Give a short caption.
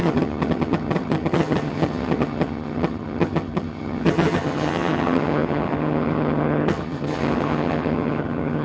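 Fireworks closing barrage.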